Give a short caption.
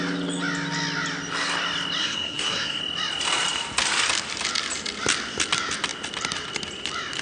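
Intro ambience of a Goa trance track.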